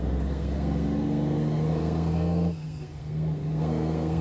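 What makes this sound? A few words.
truck engine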